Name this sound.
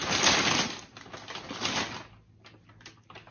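plastic bag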